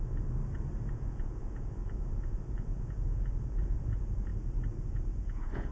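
Car cabin noise picked up by a dashcam as the car slows: a steady low rumble of engine and road, with faint regular ticking of about two clicks a second, such as a turn-signal indicator makes. Near the end comes a short rising-and-falling sound like a voice.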